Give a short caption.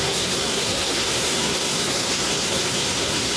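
Marinated steak sizzling steadily in a hot frying pan.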